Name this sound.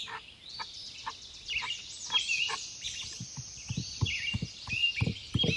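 knife chopping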